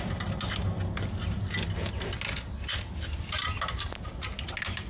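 Metal hand tools and bolts clinking and tapping irregularly against the intake manifold and engine parts as the manifold is bolted back on, over a low steady hum.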